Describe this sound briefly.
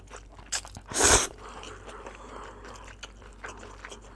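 Close-miked eating of saucy instant stir-fried noodles.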